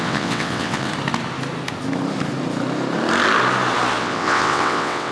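Off-road motorcycle engine revving in repeated surges as the bike climbs a staircase, with a few sharp knocks in the first couple of seconds.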